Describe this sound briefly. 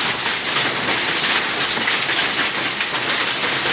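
Hail mixed with rain pelting the wet pavement and nearby surfaces: a dense, steady patter of many separate small impacts.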